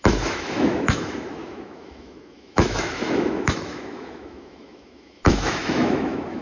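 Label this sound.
firework cake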